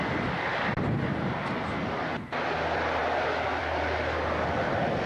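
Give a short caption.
De Havilland Canada Dash 7's four turboprop engines running at high power on the takeoff roll: a steady, loud rush of propeller and engine noise.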